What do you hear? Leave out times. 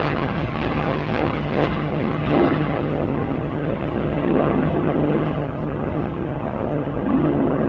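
Loud, steady rumbling noise of an aircraft flying by at an air show.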